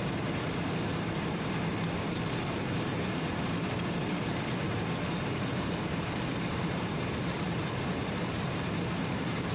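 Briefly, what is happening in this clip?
Caterpillar 140M3 motor grader's diesel engine working steadily under load while its blade, fitted with triangle-toothed bit boards, scrapes and shatters ice off the road surface; a continuous engine drone mixed with grinding scrape.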